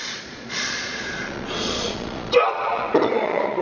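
A strongman straining and breathing hard in forceful, hissing exhalations as he hauls a 180 kg wooden log up to his lap, then a loud grunt or shout about two and a half seconds in.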